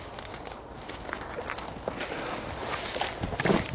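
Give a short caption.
Footsteps crunching through dry leaf litter and twigs, with clothing rustling against a body-worn camera.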